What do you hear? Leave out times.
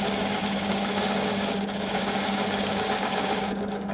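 Benchtop drill press motor running with a steady hum while a steel scissor blade is held against the spinning abrasive disc in its chuck, giving a hissing scrape.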